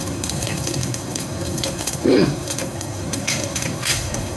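Light clicks and scrapes of a metal spoon scooping fried rice in a nonstick wok, with a short hummed "mm" about two seconds in as the rice is tasted.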